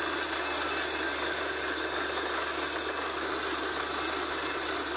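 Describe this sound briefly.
Truck-mounted borewell drilling rig running steadily under load as it drills, with water and rock cuttings blowing up out of the bore around the drill pipe in a continuous loud rushing noise over the low hum of the rig's engine.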